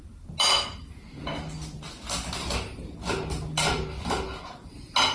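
A metal knife and cake server clink sharply against a ceramic plate twice, about half a second in and near the end, with softer scraping in between as the serrated knife cuts through the chocolate-covered matzo cake.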